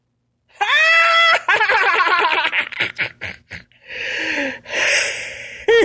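A person's high, squeaky character voice for a talking binder clip, making wordless sounds: a squeal about half a second in, quick chattering, a breathy hissing stretch, then rapid high giggles near the end.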